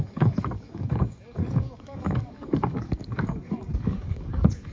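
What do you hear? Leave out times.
Footsteps on a wooden plank boardwalk.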